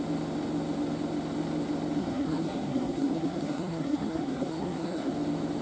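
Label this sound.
washing machine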